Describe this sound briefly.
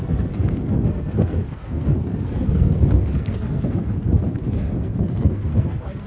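Wind buffeting an outdoor microphone above open water: an uneven low rumble that swells and dips.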